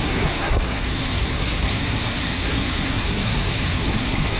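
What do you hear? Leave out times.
GMC Acadia engine idling steadily, heard from inside the cabin.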